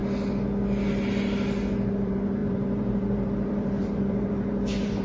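Steady low hum with a fainter higher tone above it and light hiss: room tone, with a faint soft rustle near the end.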